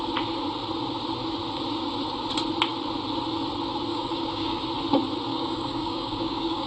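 Snooker balls clicking: two sharp clicks about a quarter second apart, nearly halfway through, as the cue strikes the cue ball and the cue ball hits the black to pot it. A duller single knock follows about two seconds later, over a steady hum of the arena.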